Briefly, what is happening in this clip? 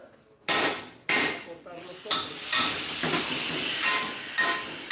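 About five sharp, ringing hammer blows on a steel rod bent into a ring.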